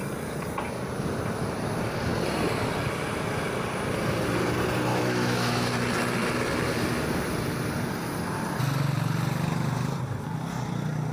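Road traffic heard from a moving bicycle: steady road noise with motor vehicles passing, and one engine louder for about a second around eight and a half seconds in.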